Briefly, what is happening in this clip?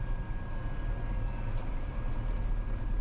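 Valtra N91 tractor's diesel engine running steadily under way, heard from inside the cab.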